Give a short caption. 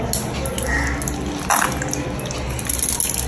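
Soft wet drips and squelches, with a few light clicks, as marinade ingredients go into raw mutton in a bowl.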